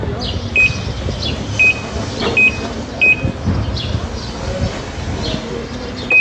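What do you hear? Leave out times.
Top-load washing machine control panel beeping at each key press: seven short, high beeps as the programme button steps through the wash programmes.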